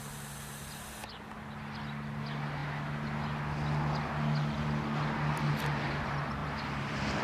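The steam whistle of Norfolk & Western 611 blowing one long, low two-note chord. It grows louder about one and a half seconds in, wavers as it swells in the middle, and stops just before the end.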